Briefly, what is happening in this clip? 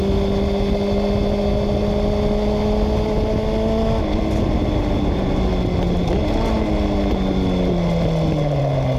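Honda CBR600F3's inline-four engine under way, heard from on the bike.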